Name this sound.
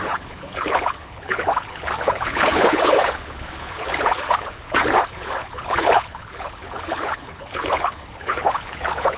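water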